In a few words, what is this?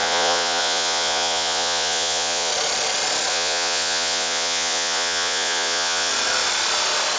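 cut-off saw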